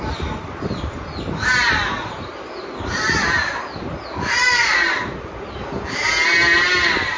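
Newborn lion cub crying: four loud, wavering mewing calls, each about a second long, rising and then falling in pitch. The last call is the longest.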